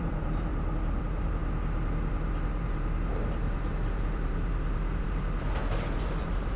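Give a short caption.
HEPCO HLB95B backhoe loader's diesel engine idling steadily, heard from the operator's seat.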